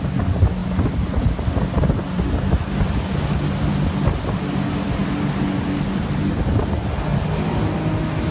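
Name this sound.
motorboat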